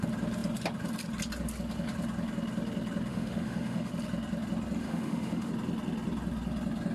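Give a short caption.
Small fishing boat's engine running steadily at idle.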